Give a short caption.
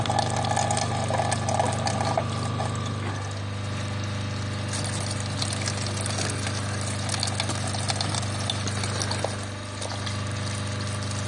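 Cooking sounds: a utensil clicking and scraping against a pot or pan while food is stirred, with liquid sounds, over a steady low hum.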